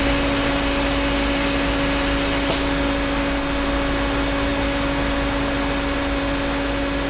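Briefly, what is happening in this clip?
A steady low hum made of two held tones, fading slowly.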